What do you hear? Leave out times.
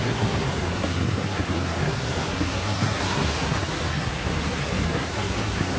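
Steady rushing noise of sea surf and wind, with wind buffeting the microphone.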